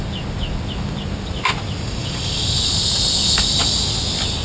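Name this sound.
chainsaw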